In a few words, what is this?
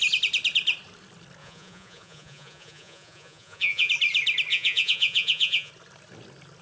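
bulbul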